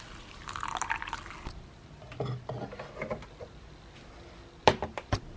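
Water poured into a glass bowl of oat bran, followed by a few bumps from the bowl being handled and two sharp clicks near the end.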